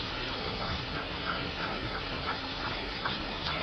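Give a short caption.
Wild turkey calling faintly.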